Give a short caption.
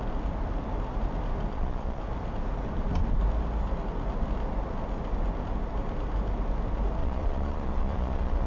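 Steady road and engine noise heard inside a moving car's cabin.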